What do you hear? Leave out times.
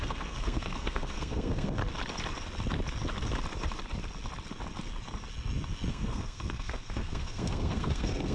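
Wind buffeting the microphone while a bike runs down a rough dirt trail, with a steady stream of rattles and knocks from the bumps.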